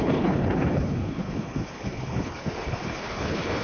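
Wind buffeting the camcorder's microphone in a gusty, uneven low rumble, with the wash of surf behind it.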